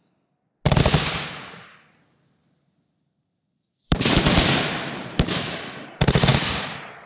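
Ground fireworks going off: a burst of sharp bangs about half a second in, then after a quiet gap of about three seconds four more bursts in quick succession. Each burst is a tight cluster of cracks that dies away over about a second.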